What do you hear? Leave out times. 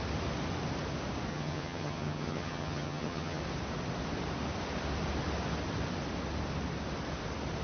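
Sea wash churning in the wake of a cross-channel ferry, heard from the stern: a steady, unbroken rushing of water with a heavy low rumble underneath.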